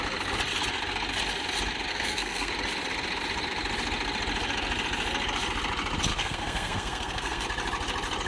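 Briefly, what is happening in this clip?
Swaraj tractor's diesel engine running steadily with a fast, even chugging, hauling a loaded trolley through deep sand.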